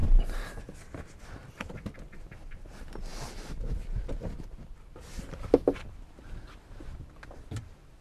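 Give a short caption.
Knocks, clunks and scrapes of luggage and the parcel shelf being shifted about in a car's boot.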